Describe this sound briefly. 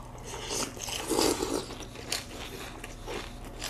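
Two people crunching and chewing Special K Original cereal flakes soaked in milk, close to the microphone: many small crisp crunches.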